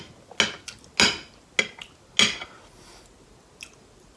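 Metal fork clinking against a ceramic plate while spearing pasta: five sharp clinks about half a second apart, then quiet.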